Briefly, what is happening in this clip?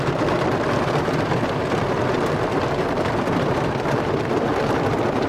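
Heavy rain drumming steadily on an SUV's roof and windshield, heard from inside the cabin.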